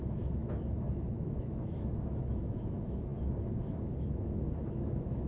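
Steady low rumble inside a train carriage as the train runs.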